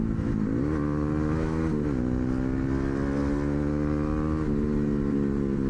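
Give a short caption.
Motorcycle engine heard from on board while riding, its pitch climbing and dropping again and again as the bike accelerates and shifts through the gears.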